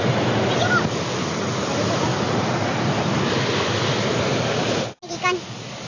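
Waterfall cascade rushing steadily over rock close to the microphone. It cuts off suddenly near the end.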